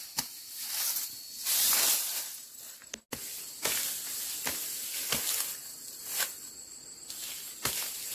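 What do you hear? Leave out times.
Ripe rice stalks being cut by hand.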